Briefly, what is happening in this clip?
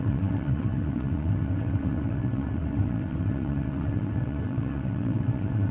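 Boeing 737 cabin noise heard from a seat over the wing shortly after takeoff: the jet engines and rushing air make a loud, steady rumble with a constant droning hum on top.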